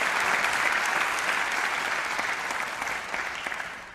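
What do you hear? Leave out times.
Audience applauding.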